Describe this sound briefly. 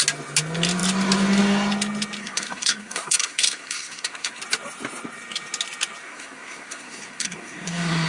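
Scattered sharp clicks and taps of a hand handling parts and cables inside an open desktop PC case.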